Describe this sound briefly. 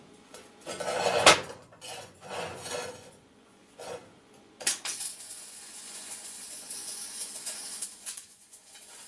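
Steel parts clanking and knocking on a steel workbench.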